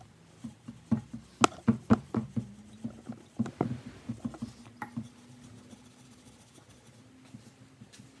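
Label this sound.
steel wool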